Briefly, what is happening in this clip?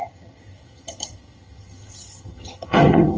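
A man drinking soda from a glass: a soft swallow early on, a couple of light clicks.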